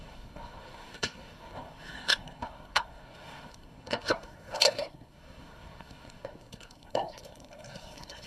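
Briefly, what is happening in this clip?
Metal camp cookware clinking and knocking around a kettle hung over a campfire.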